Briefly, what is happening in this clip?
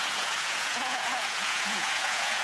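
Studio audience applauding and laughing, a steady dense clatter of hands with a few voices mixed in.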